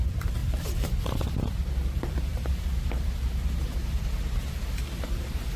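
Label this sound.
cat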